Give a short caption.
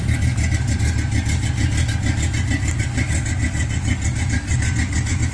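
1979 Ford pickup's 351 Windsor small-block V8 idling steadily through a Flowmaster exhaust, a deep, even sound with no revving.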